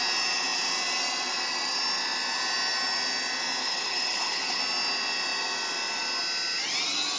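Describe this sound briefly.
Spindle of a Deckel Maho DMC 60 U machining centre running with no cut: a steady, many-toned whine.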